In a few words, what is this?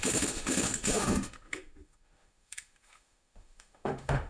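impact wrench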